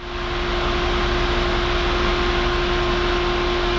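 Steady machine noise: an even hiss with a constant humming tone, fading in over the first half second.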